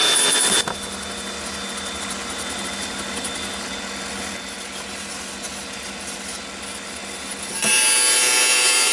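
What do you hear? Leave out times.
Angle grinder with a grinding wheel cleaning up the cut metal edges of a tailgate, in two spells.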